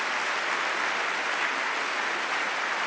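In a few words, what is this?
audience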